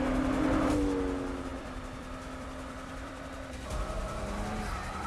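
BMW M2 Coupé's turbocharged straight-six engine running hard at fairly steady revs while the car drifts, over the hiss of spinning tyres. The engine note changes abruptly twice, at cuts between shots.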